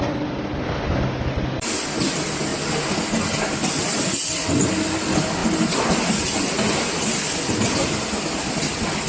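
Sheet-metal factory machinery running. A steady hum comes from the press brake bending a sink panel, then about one and a half seconds in it gives way abruptly to a louder, steady hiss from the edge- and corner-pressing machine working a sink body.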